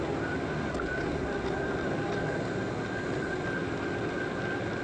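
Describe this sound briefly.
Robot vacuum running: a steady whirring hum from its motor and brushes.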